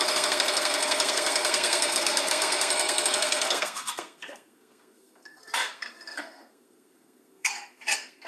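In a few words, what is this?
press pump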